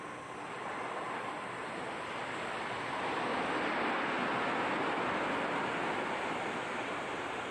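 Jet airliner engines running as the plane passes close by on takeoff or landing, the noise swelling to a peak about three and a half seconds in and then easing slightly.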